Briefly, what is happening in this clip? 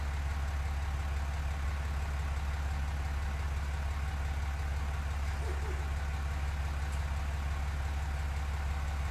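Pickup truck engine idling.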